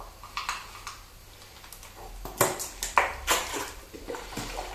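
Soft mouth and breath noises with a few short clicks and puffs, the clearest about halfway through, as a person gulps down a dry scoop of creatine powder.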